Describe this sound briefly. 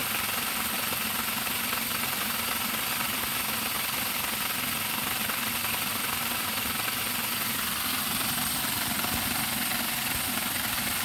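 Homemade electric corn grinder running steadily, its motor driving the grinder as dried corn feeds down from a bucket hopper and is ground into grits. The mechanical running and grinding noise goes on without a break or change in level.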